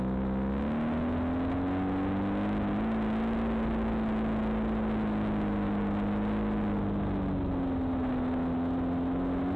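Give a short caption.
VW-powered woods buggy's engine, heard from on board, running loud as the buggy drives a rough dirt trail.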